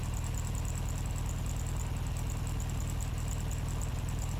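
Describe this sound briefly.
Vehicle engine idling steadily with a low, even rumble.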